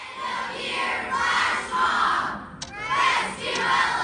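A large group of children shouting and cheering together, coming in suddenly with a short dip a little before the three-second mark.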